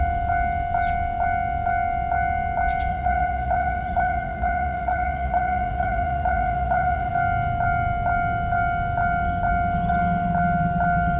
擺塘村, Dacun Township, Changhua County - Next to the railroad tracks
Next to the railroad tracks, The train runs through
Zoom H2n MS+XY